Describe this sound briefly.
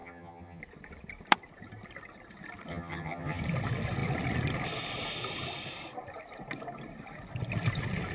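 Scuba breathing heard underwater.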